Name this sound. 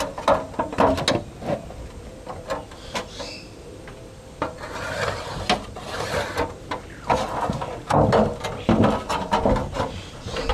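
tape measure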